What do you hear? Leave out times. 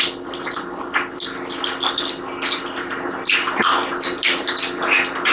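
Close-miked wet eating sounds of sadza (stiff maize porridge) and stew eaten by hand: irregular sharp mouth clicks and lip smacks while chewing, with fingers squishing in the stew. A faint steady hum runs underneath.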